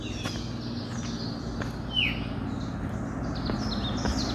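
Songbirds chirping in short calls, including a falling chirp about two seconds in, over a steady low rumble of truck traffic on a nearby highway that slowly grows louder.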